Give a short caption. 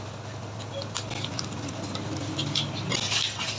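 Scattered light clinks and taps of kitchen containers and utensils as seasoning is added to a pot of broth.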